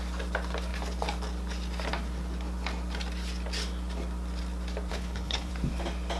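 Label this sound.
paper rustling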